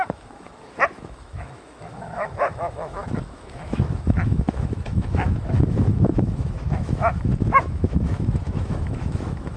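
A dog yelping in short, high cries, about seven times, while playing with a foal. Wind rumbles on the microphone from about three and a half seconds in.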